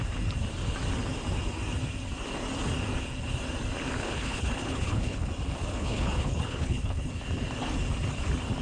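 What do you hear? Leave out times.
Mountain bike riding down a trail: a continuous rumble of tyres over the ground with many quick knocks and rattles from bumps, and wind on the microphone.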